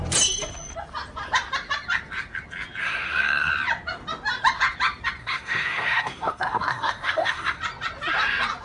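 Chickens squawking and clucking in quick, repeated bursts, with scattered short knocks and scuffles.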